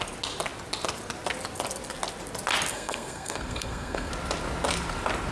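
Footsteps on a paved street: sharp, clicking steps at an uneven pace, roughly one or two a second, the loudest a little after two seconds in. A faint low hum and a thin steady tone come in about three seconds in.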